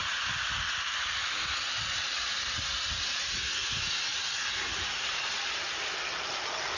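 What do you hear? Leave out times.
DYK 4-inch 750 W angle grinder running steadily at speed while held submerged in a bucket of water, its high whine mixed with the churning of the water.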